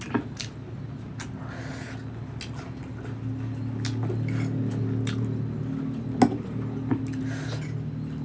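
Eating sounds: a fork clinking against a plate in scattered sharp clicks, the loudest about six and a half seconds in, with soft chewing and mouth noises. A low hum sits under the middle few seconds.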